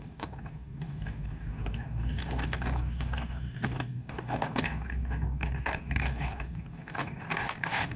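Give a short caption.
Cardboard retail box and plastic packaging handled and opened by hand: scrapes, taps and clicks as the box and its plastic tray are opened.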